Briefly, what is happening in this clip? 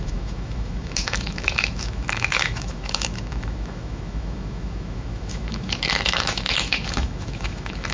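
Clear slime being stretched, pressed and pulled apart by hand, giving off crackling, crinkling pops. It starts with a few faint clicks, comes in short bursts.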